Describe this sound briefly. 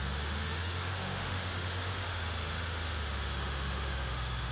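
Fiat tractor diesel engines running hard under heavy load while pulling a stuck, loaded trolley.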